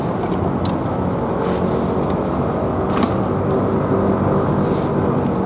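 Steady low background rumble of outdoor ambience, with a few faint brief high hisses.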